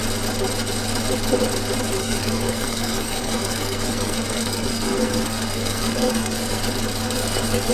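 An electric workshop machine running steadily, its motor giving a constant hum with a rougher, uneven layer above it.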